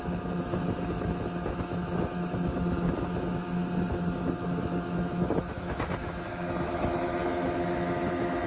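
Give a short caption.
Motorboat engine running steadily at cruising speed, a constant hum over the rush of water in the wake, with wind buffeting the microphone.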